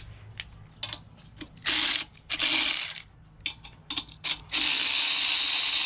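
Ratchet wrench clicking as a 10 mm bolt is backed out: scattered single clicks, two short bursts of fast ratcheting about one and a half and two and a half seconds in, then a longer steady run of rapid ratcheting near the end.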